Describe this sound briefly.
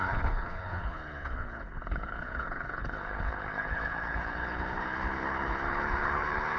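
Stadion S11 moped's 50 cc two-stroke engine running on the road.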